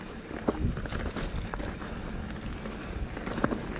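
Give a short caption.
Mountain bike riding down a rough trail: a steady rumble of tyres and wind on the microphone, with frequent sharp knocks and rattles from the bike bouncing over rocks and roots.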